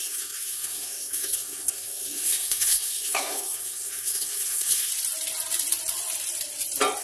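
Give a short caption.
Mustard seeds, cumin and chopped green chillies sizzling in hot oil in a steel-lidded kadhai on a gas burner.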